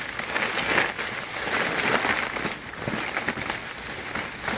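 Thin plastic trash bags rustling and crinkling continuously as they are pulled open and rummaged through by hand, with loose paper shuffling inside.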